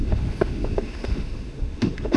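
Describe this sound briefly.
Mountain bike running fast downhill over a dirt and stone trail: tyres rolling over the ground and the bike rattling and clattering over bumps, with constant wind rumble on the microphone.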